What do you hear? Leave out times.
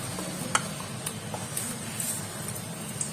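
Wooden spatula stirring onion and green chilli paste in hot oil in a non-stick kadai. The spatula knocks and scrapes against the pan in irregular sharp clicks.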